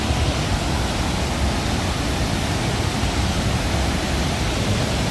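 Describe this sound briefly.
Triberg waterfalls rushing steadily, an even wash of falling water.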